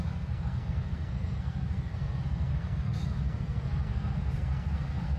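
Diesel-electric locomotive's engine running with a heavy, steady low rumble as it pulls a broad-gauge passenger train slowly out of the station, growing slightly louder as it nears. A few faint metallic clicks come from the train.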